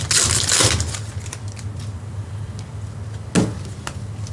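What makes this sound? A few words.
card pack wrapper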